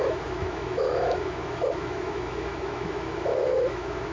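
Newborn kittens mewing: four short, low cries, the second and fourth a little longer than the others.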